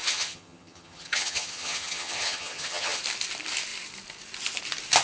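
Thin plastic bags of diamond painting drills crinkling and rustling as a long strip of connected bags is unfolded and spread out by hand, with sharper crinkles about one and a half seconds in and near the end.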